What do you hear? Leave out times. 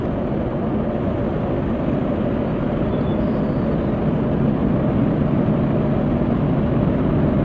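GE AC4400CW and ES44AC diesel-electric locomotives working hard under load at the head of a long, loaded potash train on an upgrade.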